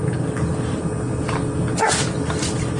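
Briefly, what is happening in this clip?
Husky-type dogs vocalizing in short bursts, with a few sharp taps as eggs are cracked on the rim of a stainless steel bowl.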